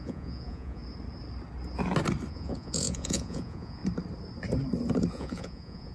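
A few short clicks and taps of multimeter test probes and leads being handled on a winch's contactor solenoids, the loudest a little over two seconds in. A steady high-pitched trill runs underneath.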